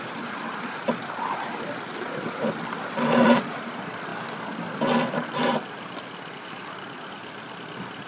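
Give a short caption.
A 3½-inch gauge live-steam model of an LMS Stanier 8F 2-8-0 running along the track, heard from close behind: a steady rush of wheels and working steam. It is broken by short pitched blasts.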